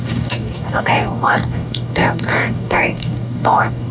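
A woman whispering softly close to the microphone, counting numbers under her breath, with a few small sharp clicks between the words.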